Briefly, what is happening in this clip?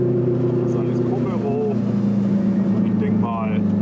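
Goggomobil's air-cooled two-stroke twin engine heard from inside the small car.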